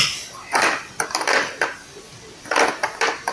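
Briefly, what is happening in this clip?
Large plastic toy building blocks clicking and knocking together as they are handled and stacked on a plastic block bucket.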